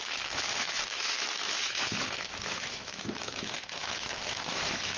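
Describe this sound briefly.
Plastic packaging crinkling and crackling without a break, from the clear film over a diamond-painting canvas and small plastic bags of rhinestone drills being handled.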